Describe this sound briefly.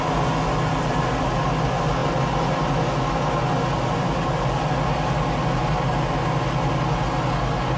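Steady drone of a Claas combine harvester's diesel engine working in a millet field.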